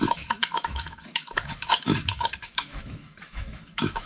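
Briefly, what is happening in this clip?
Micro pig eating from a stainless steel bowl: a quick, irregular run of clicks and crunches as it takes up its food.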